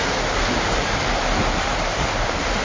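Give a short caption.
Steady rushing of a ferry's churning wake, heard from the stern.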